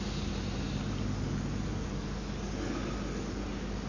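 Steady low hum with an even background noise, unchanging throughout.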